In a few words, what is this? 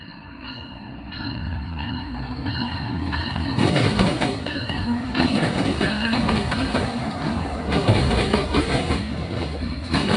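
freight train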